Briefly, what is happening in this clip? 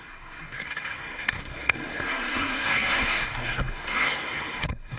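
Motocross dirt bike engine heard from a helmet-mounted camera, revving up and down through the gears.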